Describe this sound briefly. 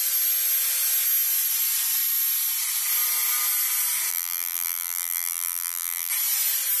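Handheld electric angle grinder running with a high steady whine, its disc grinding down the broken choke post on a chainsaw body until the stub is flat.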